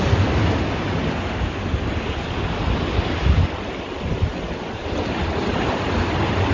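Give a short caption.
Open-sea waves rushing, with wind buffeting the microphone in an uneven low rumble.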